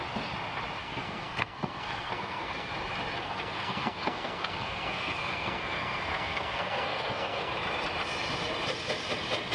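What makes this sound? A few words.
steam train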